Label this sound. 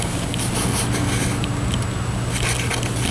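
rustling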